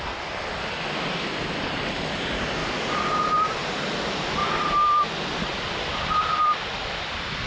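Short whistled notes at one steady pitch, each about half a second long, repeated roughly every second and a half from about two and a half seconds in, over a steady rushing noise.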